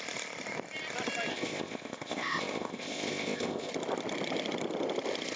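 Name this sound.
model plane engine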